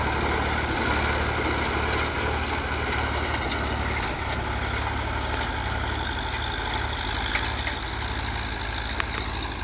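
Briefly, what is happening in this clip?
Zetor 5011 tractor's three-cylinder diesel engine running steadily close by, mostly at idle.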